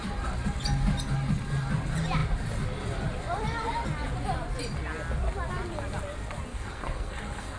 Xinzhuang Rd., Xinzhuang Dist., New Taipei City - SoundWalk
Xinzhuang District, New Taipei City, Taiwan, 1 November 2012, ~21:00